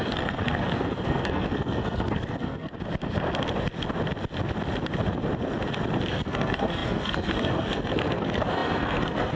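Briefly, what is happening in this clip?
Strong storm wind buffeting the microphone.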